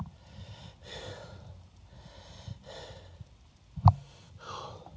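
A person breathing heavily and rhythmically, about one breath a second, over a steady low rumble. A single sharp knock comes about four seconds in.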